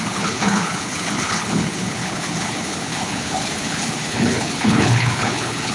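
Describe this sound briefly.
Plastic shredder-granulator running and processing plastic: first the shredder rotor chewing chunks of blue plastic over a steady low machine hum.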